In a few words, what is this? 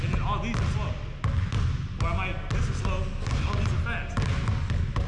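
basketball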